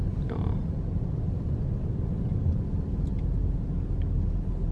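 Car driving at road speed, heard from inside the cabin: a steady low rumble of engine and tyre noise. A brief voice sound comes about half a second in.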